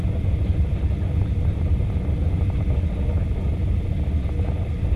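Steady low rumble of an Airbus A320 in flight, heard from inside the passenger cabin: engine and airflow noise during the descent to land, with a faint steady tone over it.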